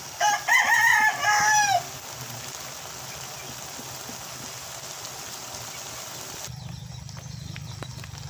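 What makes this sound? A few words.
rooster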